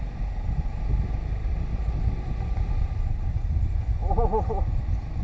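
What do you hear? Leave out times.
Motorcycle running at road speed, heard from the rider's position as a steady low rumble of engine and rushing wind on the microphone.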